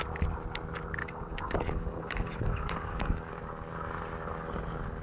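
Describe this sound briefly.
Piper J3 Cub's engine droning steadily at a distance, slowly growing fainter.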